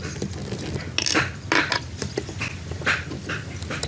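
Steel hex key clinking and scraping in a rusty socket-head screw on an old staple gun's metal head, with a few sharp metallic clicks, the loudest between one and two seconds in.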